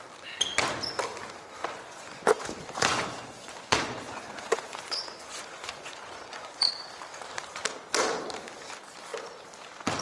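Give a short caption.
Pickup basketball on a hardwood court: the ball bouncing, players' footfalls and irregular thuds, with short high sneaker squeaks on the wooden floor.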